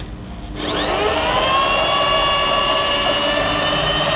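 Handheld electric drill turning a CNC router's ball screw: it spins up with a rising whine about half a second in, then runs steadily, driving the steel table along its linear rails, and begins to wind down at the very end.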